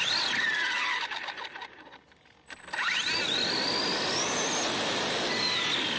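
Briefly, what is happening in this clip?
Small electric motor of a motorized Tonka toy tow truck whining, sweeping sharply up in pitch as it speeds up and gliding down as it slows, several times, over a steady rushing noise.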